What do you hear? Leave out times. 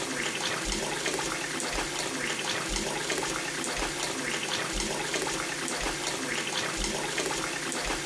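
Tap water running steadily from a faucet into a full glass bowl, a continuous splashing pour, with a regular low pulse underneath.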